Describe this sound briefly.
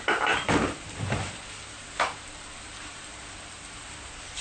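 Minced meat frying with diced onion and red pepper in a frying pan, with a faint steady sizzle.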